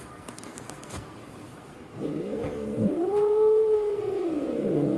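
A long-haired tabby cat gives one drawn-out low yowl about two seconds in, rising in pitch, holding, then sinking over about three seconds. It is a fierce stray cat's warning cry at being stroked with a glove. A few faint rustling clicks from the handling come first.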